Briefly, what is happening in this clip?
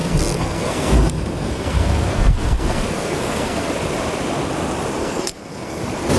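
Surf breaking and washing over a rocky shoreline, with wind buffeting the microphone in low thumps.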